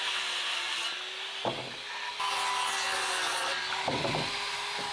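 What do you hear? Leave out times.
Handheld electric circular saw running steadily and cutting across lumber boards, its motor pitch sagging briefly several times as the blade bites into the wood. About ten sharp wooden knocks are scattered through.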